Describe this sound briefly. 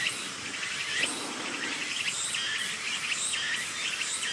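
Insects calling outdoors.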